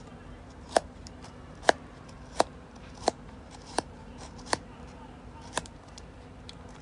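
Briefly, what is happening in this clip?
Snap-off utility knife cutting through the tape seal on a cardboard booster box.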